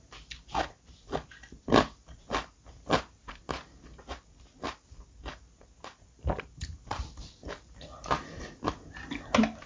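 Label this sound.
chewing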